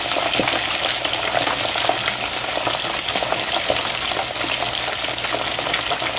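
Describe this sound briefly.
Two pieces of red snapper frying in a pan of hot oil: a steady sizzle with constant small crackles and pops.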